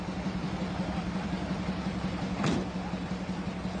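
Vehicle engines running steadily in a low, even hum. About two-thirds of the way in there is one brief falling whoosh, the loudest moment.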